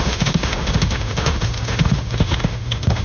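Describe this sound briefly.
Hoofbeats of a two-year-old stallion moving around a sand round pen at a trot and lope: a run of irregular, dull thuds from the hooves striking the sand.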